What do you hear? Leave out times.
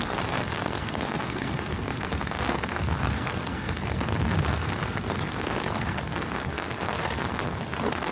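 Heavy rain falling and pattering on the ground and surfaces around, a steady dense hiss full of individual drop hits.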